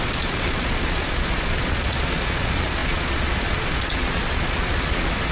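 A few faint, separate computer mouse clicks over a low steady hiss.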